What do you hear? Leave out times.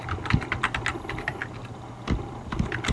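Typing on a computer keyboard: a few scattered key clicks.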